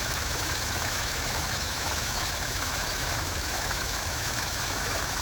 Mannheim, Deutschland - Brunnen beim ehem. Andechser
Stadt, Brunnen, Wasser, Urban
Baden-Württemberg, Deutschland, 4 June 2022